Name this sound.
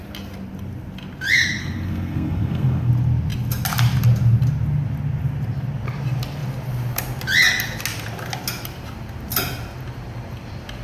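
lory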